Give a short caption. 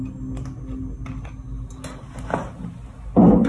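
Handling sounds over quiet room tone: a few faint clicks.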